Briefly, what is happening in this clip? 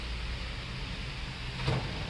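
Steady hiss of heavy rain.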